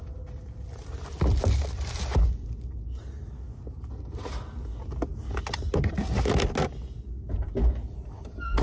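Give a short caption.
Plastic-wrapped food containers set down one after another on the floor of a car's cargo area: a dozen or so thunks and knocks, with plastic wrap crinkling.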